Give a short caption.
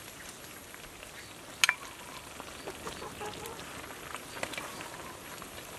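Soup being ladled out with a metal ladle: a handful of sharp clinks of the ladle against the pot and bowl, about five spread out, over a steady faint crackle and hiss.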